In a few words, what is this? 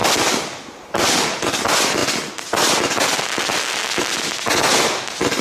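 fireworks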